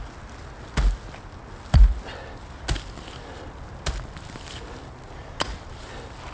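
Short-handled pick striking into leaf litter and soil while digging a hole: six chopping blows about a second apart, the heaviest about two seconds in.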